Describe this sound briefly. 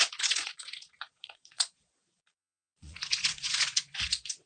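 Clear plastic zip bag crinkling as cookie dough is scraped into it with a spatula and pressed flat by gloved hands.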